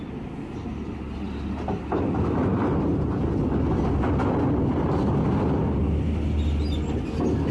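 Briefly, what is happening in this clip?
Heavy truck pulling a trailer drives onto a ferry's steel loading ramp.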